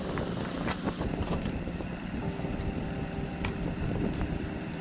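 Steady low rumble running throughout, with a few sharp clicks as scissors cut the packing tape on a cardboard box.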